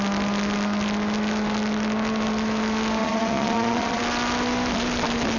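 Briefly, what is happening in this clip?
Four-cylinder engine of a front-wheel-drive IMCA Sport Compact race car at race pace, heard from inside the cockpit and very loud.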